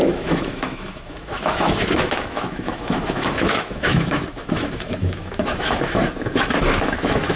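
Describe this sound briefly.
Cardboard packaging and metal detector parts being handled: irregular clicks, taps and rustles as pieces are lifted out of the box's cardboard inserts.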